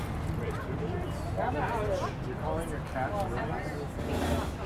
Wild Goose Meeting House, N Tejon St, Colorado Springs, CO, USA - Wild Goose Meeting House
Cars and conversation outside of the Wild Goose. Eating and drinking noises can also be heard. Recorded with ZOOM H4N Pro with a dead cat.
14 May 2018